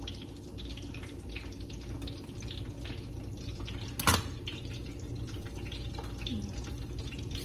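Food frying in hot oil: faint, steady crackling and spitting. There is one sharp knock about four seconds in.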